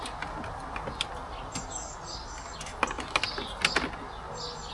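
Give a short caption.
Light clicks and rustles of a dashcam and its power cable being handled.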